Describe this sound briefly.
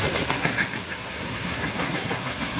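A train passing close by, its wheels clattering rhythmically over the rail joints.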